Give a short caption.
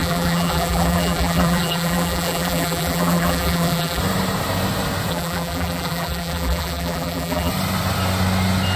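Kubota rice combine harvester running steadily under load while cutting standing rice, a continuous engine and threshing hum.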